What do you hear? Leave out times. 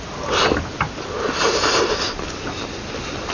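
Close-up eating sounds of a person eating rice by hand.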